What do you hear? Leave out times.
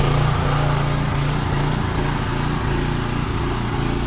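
Small petrol engine of a Wagner HC 970G airless sprayer running steadily, driving the pump that sprays bitumen waterproofing.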